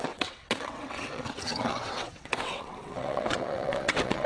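Skateboard rolling on skatepark concrete, with several sharp clacks of the board. About three seconds in, a steady scraping begins as the board grinds along a ledge.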